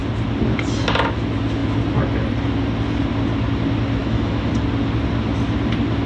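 A steel steering-valve bracket clinking against the underside of a Jeep Cherokee XJ's frame as it is held up and test-fitted: one sharp clink at the start and a few more about half a second in, then only faint ticks. A steady fan-like machine hum runs underneath.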